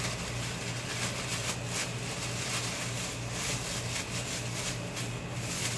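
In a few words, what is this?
plastic bag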